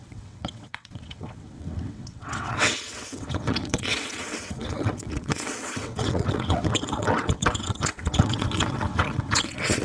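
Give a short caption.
Close-miked slurping and chewing of kalguksu noodles from whelk soup.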